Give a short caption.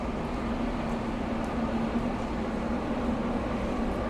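Steady city street noise with a constant low hum running underneath it.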